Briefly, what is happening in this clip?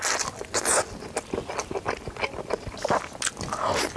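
Close-miked biting and chewing of an egg-yolk and pork-belly zongzi (glutinous rice dumpling): mouth noises in short, irregular bursts, with pauses between bites.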